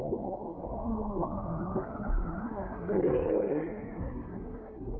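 Muffled underwater ambience: low, dull gurgling and bubbling of water, with a louder burble about three seconds in.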